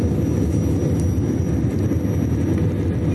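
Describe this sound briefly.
IndiGo airliner's engines and rushing air during landing, a loud steady rumble with a faint high whine above it.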